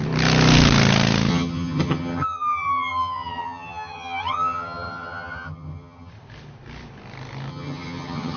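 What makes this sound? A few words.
motorcycle exhaust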